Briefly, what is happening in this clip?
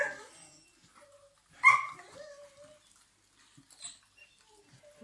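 English bulldog barking in short sharp yelps a few times.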